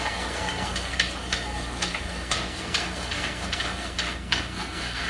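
Homemade hand-cranked lead-screw tilt jig on a Seyco ST-21 scroll saw being turned to tilt the head, giving a string of light, irregular clicks and ticks.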